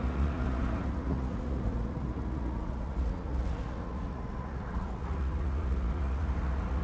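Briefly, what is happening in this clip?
Double-decker bus running on the road, heard from inside on the upper deck.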